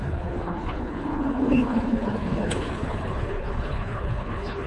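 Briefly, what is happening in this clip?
Electric kick scooter being ridden: wind on the microphone and tyre rumble, with a steady thin hum from the electric motor.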